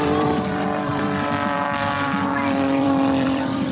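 Propeller aircraft engine droning steadily, its pitch falling slightly around the middle.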